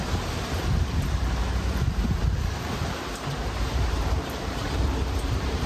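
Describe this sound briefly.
Thunderstorm: rain falling steadily, with wind gusting and a low rumble underneath.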